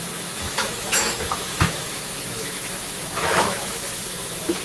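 Vegetables sizzling in a pan on the stove, a steady hiss, with a few light utensil clicks and a stir of the pan with a metal skimmer about three and a half seconds in.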